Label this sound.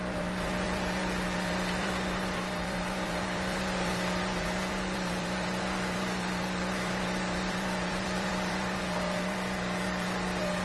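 engine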